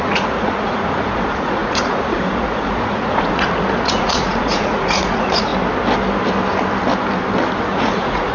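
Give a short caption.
Close-up wet chewing and mouth smacks of a person eating rice and mutton curry by hand, with many irregular sharp clicks over a steady low hum.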